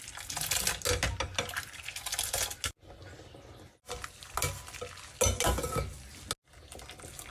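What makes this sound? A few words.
stirring pot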